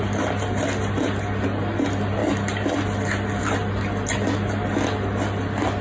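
A person chewing roast pork leg, faint irregular chewing clicks and crunches, over a steady low hum.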